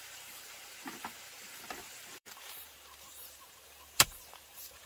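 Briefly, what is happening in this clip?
Scattered sharp knocks and taps of bamboo poles and hand tools being handled, with short high bird chirps and chickens clucking in the background.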